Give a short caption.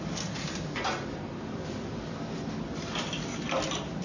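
Scattered clicks and knocks of a liquid-nitrogen storage dewar's plastic canister and lid being handled and fitted back on, over a steady low hum.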